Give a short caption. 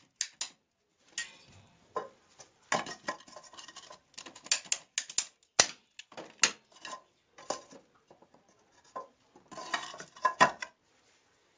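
Runs of rapid, sharp ratchet clicks from hand pipe-cutting shears closing on a polypropylene water pipe, in several bursts with short pauses between.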